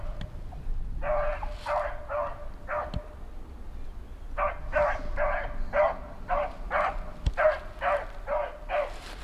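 Rabbit-hunting beagle barking on a rabbit's scent trail in repeated short barks of the same pitch. A cluster of barks comes early, then a pause of about a second and a half, then a steadier run of about two to three barks a second.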